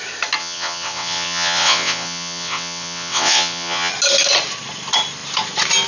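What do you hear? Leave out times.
Metal clicks, clinks and scrapes from hands and a screwdriver working on a Ford Focus front disc-brake caliper, its bracket and pads.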